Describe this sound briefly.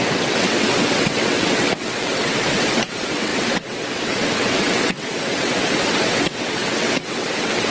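Shallow rocky river flowing.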